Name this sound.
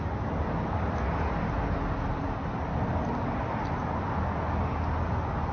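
ambience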